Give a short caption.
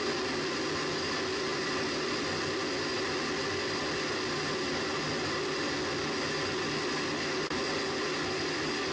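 Space Shuttle solid rocket booster firing during ascent, picked up by a microphone on the booster.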